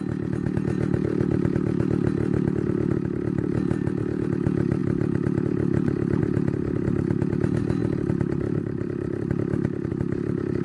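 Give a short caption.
Chainsaw engine running at a steady, fairly high speed.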